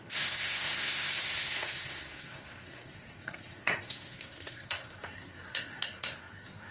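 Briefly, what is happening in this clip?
Hot tempering oil with mustard seeds poured from a small frying pan onto coconut-yogurt chutney.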